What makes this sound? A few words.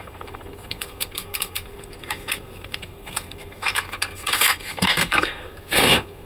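walkman casing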